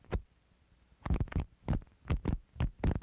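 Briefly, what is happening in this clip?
Harsh noise recording.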